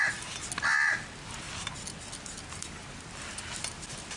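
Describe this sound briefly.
A crow cawing.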